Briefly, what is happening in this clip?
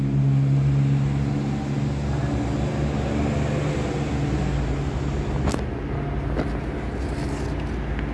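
Steady road traffic rumble.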